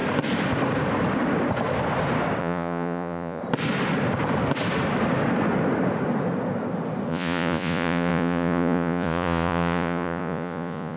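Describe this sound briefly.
Aerial firework shells bursting high overhead.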